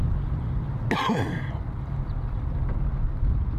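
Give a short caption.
Steady low rumble of wind and engines.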